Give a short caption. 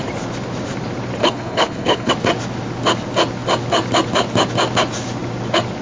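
Steel nib of an Amazon Basics fountain pen scratching across sketchbook paper, a nib its user calls a bit scratchy.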